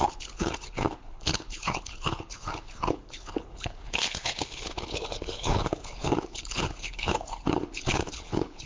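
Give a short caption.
Hard clear ice being bitten and crunched between the teeth, a dense, continuous run of sharp cracks and crunches as the pieces are broken and chewed.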